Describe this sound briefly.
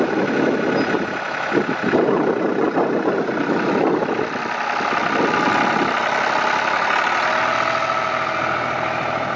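John Deere 5075E 4x4 tractor's three-cylinder diesel engine running as the tractor is driven slowly, with a steady whine over the engine note.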